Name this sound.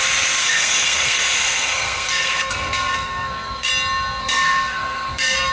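steam locomotive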